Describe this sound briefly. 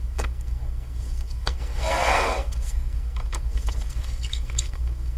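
Phillips screwdriver working screws out of a laptop's plastic back cover: scattered small clicks and taps, with a few brief scrapes, over a steady low hum.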